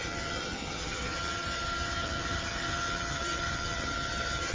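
Corded electric hair clippers running with a steady buzz while cutting hair at the side of the head.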